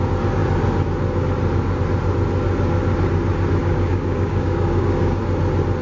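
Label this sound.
diesel locomotive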